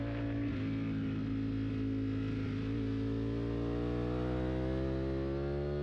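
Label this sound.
motorcycle engine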